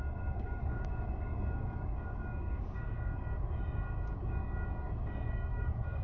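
Railway level-crossing warning bell ringing steadily over a low, constant rumble, heard from inside a car waiting at the lowered gates.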